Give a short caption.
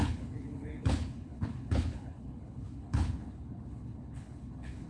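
A basketball bouncing hard on concrete.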